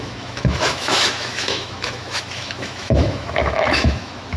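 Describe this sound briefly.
Bread dough being kneaded by hand in a plastic mixing bowl, with the bowl shifting and knocking on a tiled countertop. It gives scattered, irregular knocks and handling noises.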